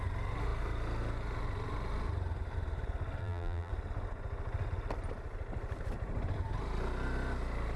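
A motor vehicle running, a loud, steady low rumble of engine and road noise.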